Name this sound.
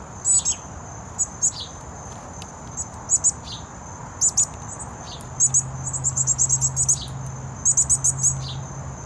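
insects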